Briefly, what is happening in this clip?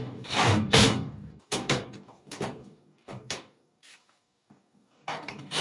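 Knocking and rattling of hands and a screwdriver working inside a gas furnace's sheet-metal cabinet. The knocks come in irregular clusters.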